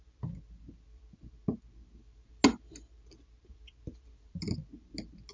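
Scattered faint clicks and light taps from small smartphone parts and tools being handled, with one sharper click about halfway through.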